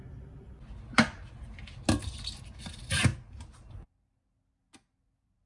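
Kitchen clatter: three sharp knocks of utensils or dishes about a second apart over a low room hum, then the sound cuts out to silence.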